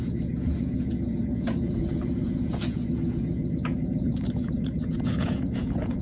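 Steady low hum with faint scattered clicks and a few brief bursts of hiss from a radio scanner scanning with its squelch closed; no radio traffic comes through.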